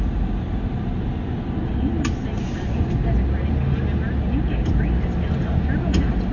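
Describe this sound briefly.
Steady low rumble of car traffic and engines, with four sharp clicks spread through it.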